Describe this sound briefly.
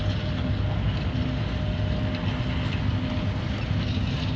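A John Deere S680 combine's engine running steadily: a constant low hum with a steady higher tone above it, and no change in speed.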